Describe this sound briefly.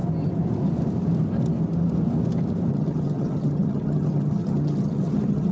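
Steady cabin noise of an Airbus A350 in cruise: a constant rush of airflow and engine drone, with a steady low hum underneath.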